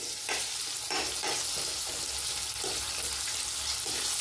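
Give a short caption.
Chopped onion sizzling in hot oil in a kadhai, cooking on a medium flame to soften.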